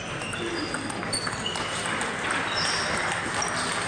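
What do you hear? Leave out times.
Table tennis balls clicking off bats and tables: many short pings scattered irregularly from several tables at once, over a steady murmur of voices.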